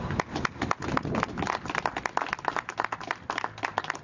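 A small group of people applauding by hand, irregular claps that start a moment in.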